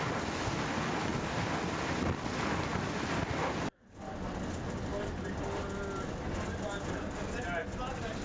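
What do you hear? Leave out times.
Steady rush of water and broken ice churning along an icebreaking cutter's hull as it pushes through river ice, with wind on the microphone.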